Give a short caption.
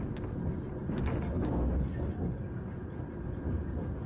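A suburban train running, heard from inside the carriage: a steady low rumble with a few louder knocks of the wheels over rail joints.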